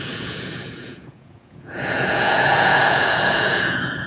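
Slow breathing close to the microphone, demonstrating diaphragmatic breathing: a short, quiet breath, then a longer, louder breath starting about two seconds in.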